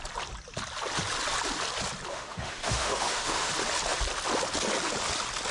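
A hooked musky thrashing at the water surface beside the landing net, with irregular splashing that grows heavier about halfway through.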